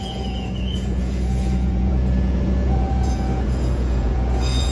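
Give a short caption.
KAI passenger train cars rolling past on the rails.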